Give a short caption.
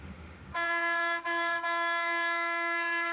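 Bus horn blowing over the steady drone of the bus engine.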